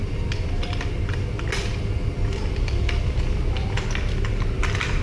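Irregular light clicks and taps of hard plastic toy RC tank parts being handled and turned over in the hands, one sharper click about two seconds in and a few more near the end, over a steady low rumble.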